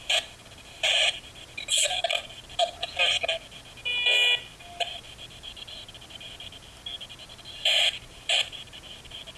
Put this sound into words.
Sound effects > Objects / House appliances
COMRadio-Blue Snowball Microphone, MCU Hand Turbine, Tuning, FM Band Nicholas Judy TDC
A hand turbine radio tuning. FM band.
band, Blue-brand, Blue-Snowball, fm, fm-band, hand, radio, tuning, turbine